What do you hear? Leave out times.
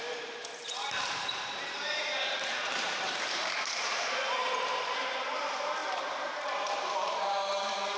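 A futsal ball being kicked and bouncing on a hard indoor court, with sharp thuds scattered through, over players' shouts and calls echoing in a large sports hall.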